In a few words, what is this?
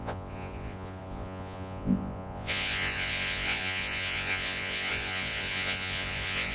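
aerosol spray can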